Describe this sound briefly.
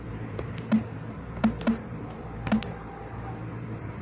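Fingertips tapping on a phone's touchscreen keyboard while typing.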